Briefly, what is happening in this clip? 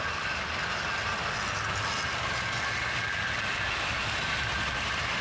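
00 gauge model trains running on the layout's track: a steady whir of motors and wheels on the rails.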